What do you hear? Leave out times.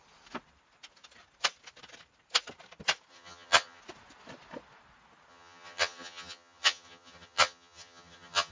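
Cordless brad nailer shooting brads into cedar fence pickets: a string of sharp snaps at uneven intervals.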